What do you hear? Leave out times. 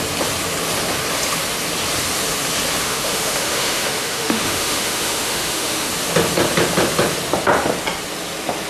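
Steady rush of water at the kitchen sink as soaked figs are drained.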